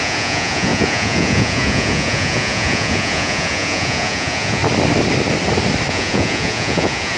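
Bantimurung Gallang waterfall pouring into its plunge pool: a steady, dense rush of falling water, with uneven low gusts of wind on the microphone.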